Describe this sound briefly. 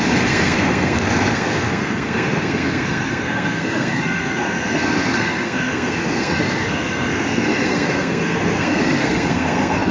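BNSF intermodal freight train of container-loaded well cars passing close by: a steady rumble and clickety-clack of steel wheels over the rails.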